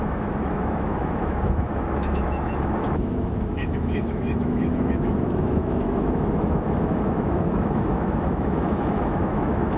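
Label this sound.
car interior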